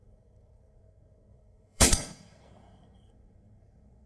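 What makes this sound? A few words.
shotgun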